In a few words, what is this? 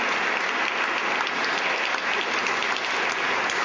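applause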